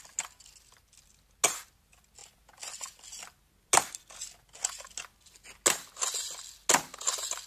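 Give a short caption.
Cheap plastic MP40-style toy BB gun being cocked by hand and fired over and over.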